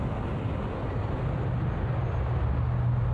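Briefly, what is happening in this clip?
Busy road traffic: a steady wash of engines and tyre noise.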